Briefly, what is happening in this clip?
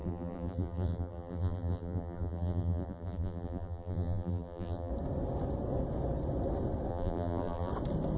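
Regional jet cabin noise just after touchdown: a steady rush of jet engines and airflow as the aircraft decelerates on the runway.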